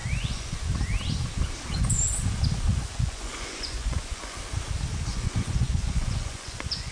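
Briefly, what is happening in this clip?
A swarm of honey bees buzzing around a hummingbird feeder.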